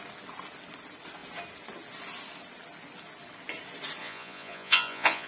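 Metal spatula stirring chicken stew in an aluminium wok, scraping through the sauce over a faint simmer, then clanking sharply against the pan four times in the last two and a half seconds.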